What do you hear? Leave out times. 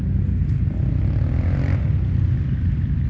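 ATV engine running with a steady low rumble.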